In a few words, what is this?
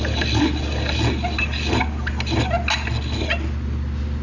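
piston ring file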